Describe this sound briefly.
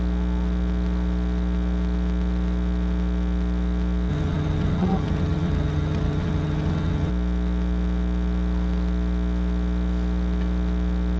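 Loud, steady electrical hum with a buzzing edge that never changes in pitch or level, typical of mains hum in the recording chain. It drowns out the room, and no board-breaking impacts stand out.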